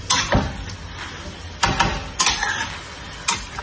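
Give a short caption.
Stir-fry of beef and vegetables sizzling in a nonstick wok.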